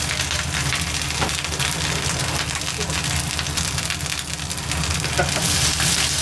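Mapo tofu sizzling and spitting in a small pot over a high gas flame: a steady hiss full of quick crackles over a low, steady rumble. The hiss grows a little stronger near the end, as sauce is ladled into the hot pot.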